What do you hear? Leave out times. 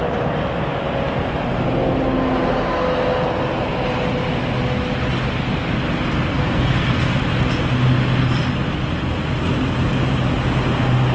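Narrow-gauge peat railway train and works machinery: diesel engines running steadily under a continuous rumble, with a wavering whine that drifts slowly up and down in pitch.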